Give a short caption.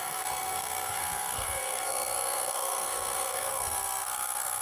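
Ultrasonic cleaner running with a steady high buzz as vintage fountain pen nibs and feeds soak in its tank.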